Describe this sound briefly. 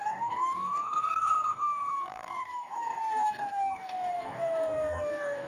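Fire engine siren in a slow wail, heard from inside the truck's cab over its running engine.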